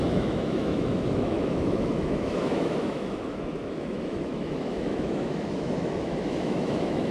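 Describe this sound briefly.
Surf breaking and washing up the beach: a steady rush of waves.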